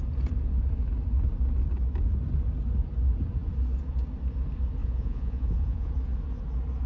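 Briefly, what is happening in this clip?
Steady low rumble of a car driving along, heard from inside the cabin: engine and tyre noise.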